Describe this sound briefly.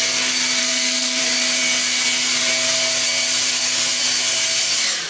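An electric motor running loud and steady with a whining hum.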